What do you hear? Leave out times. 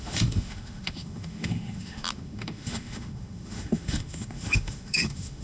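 Hand screwdriver tightening hose clamps on rubber heater hoses: irregular small clicks, scrapes and knocks of the tool and fittings.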